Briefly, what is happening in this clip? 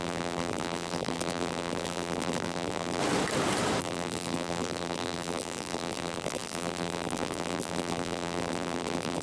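Steady, even rush of water noise outdoors, with a few sharp ticks scattered through it.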